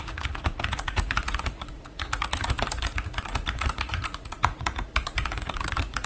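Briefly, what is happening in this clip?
Fast touch typing on a Tecware B68 mechanical keyboard with Gateron Black linear switches and stock PBT keycaps: a rapid, continuous clatter of keystrokes with a few brief pauses.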